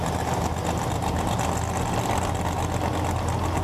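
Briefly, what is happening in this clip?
Vintage dirt-track race car's engine, heard from a camera on its hood, running steadily and loudly among a pack of other race cars.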